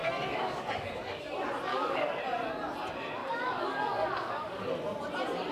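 Indistinct chatter of several overlapping voices, reverberating in a large room.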